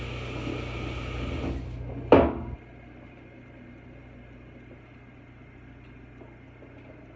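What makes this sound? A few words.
kitchen appliance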